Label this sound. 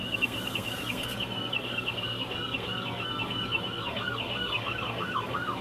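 siren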